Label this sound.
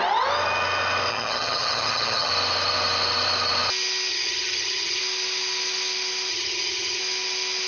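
lathe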